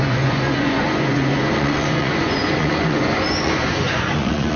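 Street traffic: vehicle engines running close by, a steady low hum under a constant wash of road noise.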